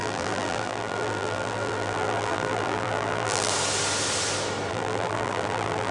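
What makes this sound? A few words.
printing machine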